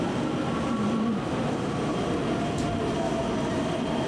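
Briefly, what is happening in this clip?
Ex-JR East Series 205 electric commuter train at the platform: steady train rumble with thin, slowly wavering metallic tones.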